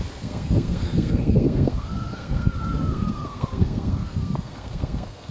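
Wind buffeting the microphone of a handheld camera while walking. About one and a half seconds in, a faint single high tone sounds for about two seconds, holding steady and then slowly sinking, with a brief echo of it just after.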